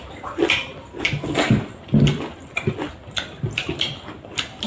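Two people eating by hand: wet chewing and lip-smacking in short, irregular clicks, a few each second, with brief low murmurs between them.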